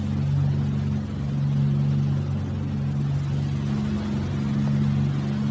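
Speedboat engine running steadily at speed: a constant low drone over the rushing hiss of the churning wake.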